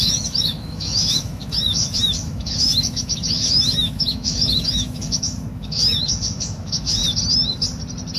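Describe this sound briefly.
Small songbirds chirping: a dense, unbroken run of fast, high, repeated twittering notes, typical of a bird-lure call recording for small birds such as prinias and flowerpeckers.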